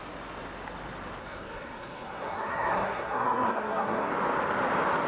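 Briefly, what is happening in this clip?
Cars speeding on a road.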